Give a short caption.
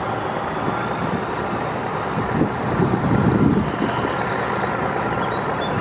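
Wind gusting on the microphone over the steady rumble of road traffic.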